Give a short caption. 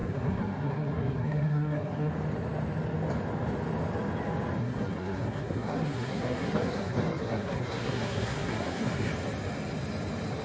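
Vintage Milan Class 1500 'Ventotto' trams running past on street rails.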